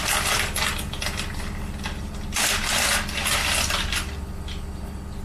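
Rustling and light clicking of things being handled at an open refrigerator, in short bursts, with the loudest rustle about two and a half seconds in.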